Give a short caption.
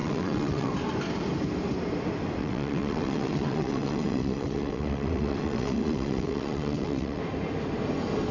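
Twilight Express sleeper train's coaches rolling slowly past on departure, a steady low rumble of wheels on the rails with occasional faint clicks.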